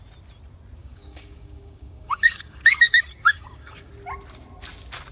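Puppy yipping: a quick run of about five short, high-pitched yips about two seconds in, then one more a second later.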